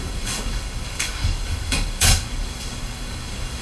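A single sharp click about two seconds in, with a few faint ticks around it: the power switch for a 240-volt supply being switched on.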